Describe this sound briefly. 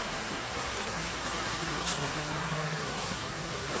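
Road traffic.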